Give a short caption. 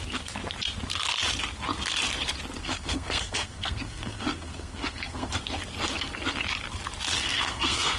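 Crunchy chewing of a lettuce-wrapped protein-style burger.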